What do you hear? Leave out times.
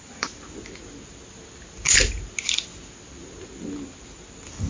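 Small plastic throttle parts handled by hand, mostly quiet.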